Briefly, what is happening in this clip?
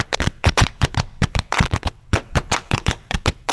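Body percussion: hand claps and foot stomps in a rapid, dense rhythm.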